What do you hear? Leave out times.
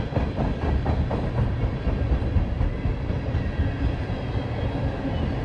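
Freight train of empty ethanol tank cars rolling past, its steel wheels clicking and clanking over the rail joints over a steady rumble.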